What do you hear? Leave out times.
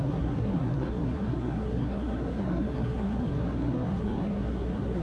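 Steady drone of a light aircraft's propeller engine in level flight, heard from inside the cockpit along with airflow noise. The pitch and level hold constant throughout.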